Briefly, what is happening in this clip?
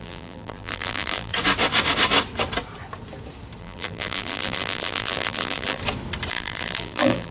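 Folding pruning saw cutting through a green bamboo pole.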